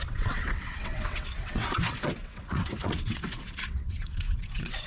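Handling noise from a camera being moved and set in place on a boat: irregular rustles and knocks, with louder thumps about two and three seconds in.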